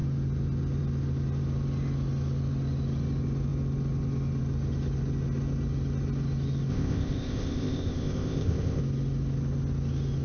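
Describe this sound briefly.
A light helicopter's engine and rotors heard from inside the cabin: a loud, steady low drone that stays unchanged through lift-off and the climb away.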